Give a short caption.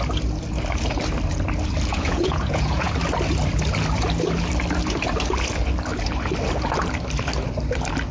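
Lake water lapping and trickling against an old pier, with small irregular splashes over a low steady rumble.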